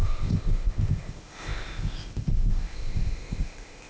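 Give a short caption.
A man's heavy breathing close to the microphone.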